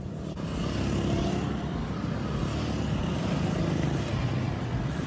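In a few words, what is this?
motorcycle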